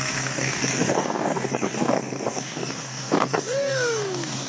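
Twin piston engines of an Aero Commander 560A (L-26) running as it taxis away, a steady propeller drone with gusts of wind on the microphone. A brief tone glides down about three and a half seconds in.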